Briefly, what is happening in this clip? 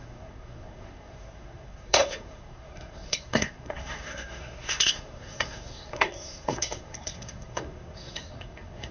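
Scattered clicks and metallic clinks of hand tools and small brake parts being handled while brake shoes are fitted to a rear drum brake, with pliers working at the backing plate.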